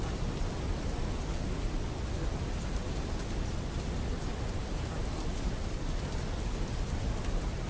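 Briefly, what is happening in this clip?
Steady recorded rain ambience: an even hiss of rain with a deep rumble underneath, unchanging throughout.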